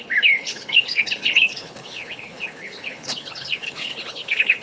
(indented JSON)
{
  "title": "tondatei.de: rheindelta, fussach, vogelreservat",
  "description": "vogelgezwitscher, vogelgesang, schiff",
  "latitude": "47.50",
  "longitude": "9.67",
  "altitude": "396",
  "timezone": "Europe/Berlin"
}